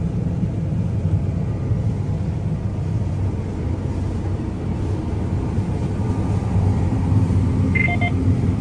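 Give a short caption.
A John Deere combine running steadily while harvesting soybeans, heard from inside the cab as a deep, even rumble.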